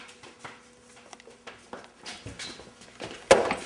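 Light shuffling and knocking, then about three and a half seconds in a single sharp whack as a long tube swung like a bat strikes a person, followed by a brief scuffle.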